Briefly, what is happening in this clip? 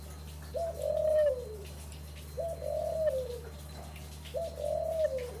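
Caged Barbary dove (ringneck dove) cooing.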